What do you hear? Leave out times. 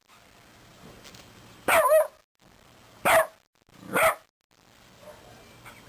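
Shiba Inu barking at a flower chafer beetle on the ground: about a dozen sharp single barks, irregularly spaced, several in quick pairs.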